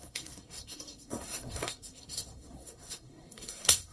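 A small square of paper being folded at the corners by hand: faint paper rustles and creasing, with one sharper tap just before four seconds in.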